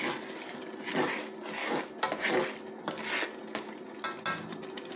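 Metal spoon stirring and scraping masala frying in oil in an aluminium pot, in quick repeated strokes, with a few sharp clinks against the pot near the end. A steady low hum runs underneath.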